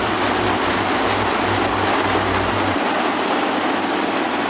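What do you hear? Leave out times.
A pack of dirt-track modified race cars' V8 engines running at slow pace speed as the field rolls past in formation, a steady engine drone.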